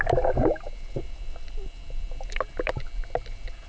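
Underwater sound heard through a submerged action camera: bubbles gurgling away just after going under, then scattered sharp clicks and crackles in the water, over a faint steady whine.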